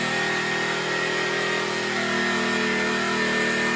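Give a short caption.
Jigsaw running steadily, its blade cutting through a particleboard panel.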